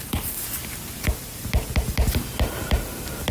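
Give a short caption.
A stylus tip tapping on an iPad's glass screen in handwriting.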